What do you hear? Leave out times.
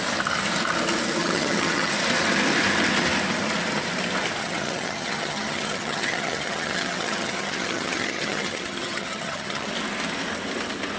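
Hornby 00 gauge model trains running on the layout's track.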